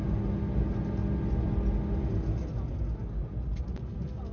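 Running noise of a diesel railcar heard from inside the carriage: a steady low rumble with a droning hum that fades out about two seconds in, and a few sharp clicks near the end.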